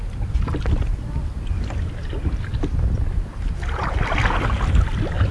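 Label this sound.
kayak paddle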